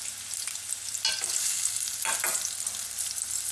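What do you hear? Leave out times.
Potato chips frying in shallow oil in an aluminium pot, a steady sizzle. A few sharp knocks.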